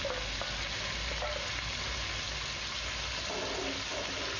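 Chunks of eggplant and potato frying in a pan with a steady sizzle while a metal spatula stirs them through the spices.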